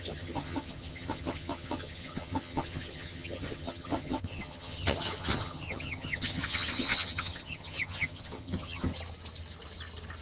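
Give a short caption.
Chickens clucking.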